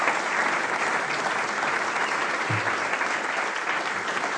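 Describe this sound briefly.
Audience applauding, dense and steady.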